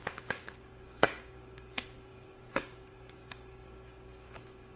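Tarot cards clicking as a deck is shuffled in the hands: a handful of sharp card snaps, the loudest about a second in, then fewer and fainter, over a faint steady hum.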